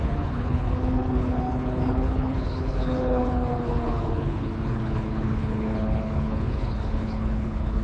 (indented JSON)
{
  "title": "heiligenhaus, am alten steinbruch",
  "date": "2008-07-02 22:43:00",
  "description": "flughimmel und vogelstimmen im talecho des alten steinbruchs, morgens - dazu das lärmen von zweitaktern und einem ferngesteuerten modellflugzeug\nproject: :resonanzen - neanderland - soundmap nrw: social ambiences/ listen to the people - in & outdoor nearfield recordings, listen to the people",
  "latitude": "51.31",
  "longitude": "6.95",
  "altitude": "120",
  "timezone": "Europe/Berlin"
}